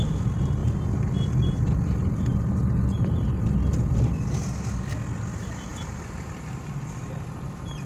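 Car engine and road noise heard from inside the cabin while driving slowly through city traffic: a steady low rumble that eases off about halfway through, with a few faint short high tones.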